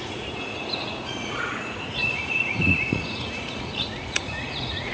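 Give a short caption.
Wild songbirds singing and chirping: a steady chorus of short, high chirps and trills from several birds.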